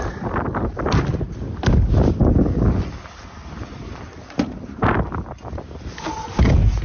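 Knocks, rustling and clattering of gear being handled and loaded, with one heavy thump, like a door shutting, about six and a half seconds in.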